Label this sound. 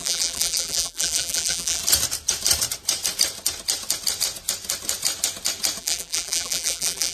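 typewriter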